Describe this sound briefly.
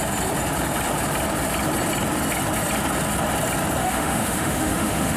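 Engine of a rubber-tracked rice transporter running steadily as the crawler creeps down the bank.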